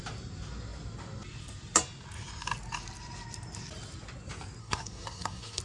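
Scattered light clicks and taps, with one sharper knock about one and a half seconds in and a small cluster of clicks near the end, over a low steady rumble.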